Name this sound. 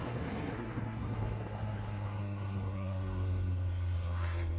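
motorcycle engine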